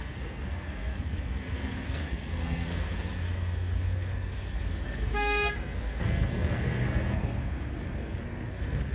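Outdoor market ambience: a steady low rumble with the murmur of a crowd, and one short horn toot about five and a half seconds in.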